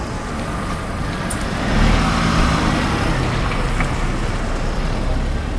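Volkswagen T-Cross compact SUV driving slowly past close by on wet paving: tyre hiss and a low engine hum that swell about two seconds in and then ease off.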